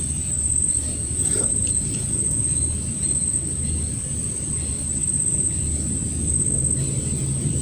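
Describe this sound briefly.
A steady, high-pitched insect trill, pulsing slightly, over a low rumble.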